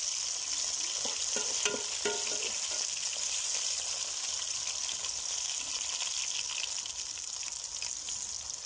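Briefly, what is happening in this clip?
Besan-coated eggplant slices deep-frying in hot ghee in an aluminium wok.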